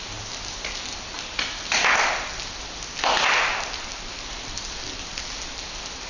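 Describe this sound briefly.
Steady rain on wet stone paving.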